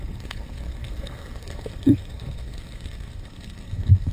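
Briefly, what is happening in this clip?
Underwater recording from a GoPro.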